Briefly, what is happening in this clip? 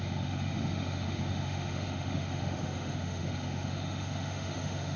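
Engine of a tractor-based mobile crane running steadily.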